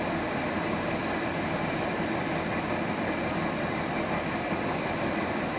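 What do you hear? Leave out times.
VR Dr13 diesel locomotive idling with its twin engines running: a steady drone with a thin, constant high whine.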